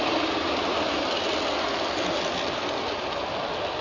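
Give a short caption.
Long G-scale model freight train rolling past close by: the steady noise of many freight-car wheels running along the track.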